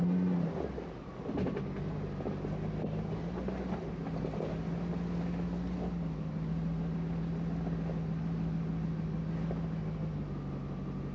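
Mercedes G-Class engine running steadily as it drives along a dirt track, with a few sharp knocks, the loudest about one and a half seconds in and again about a second later.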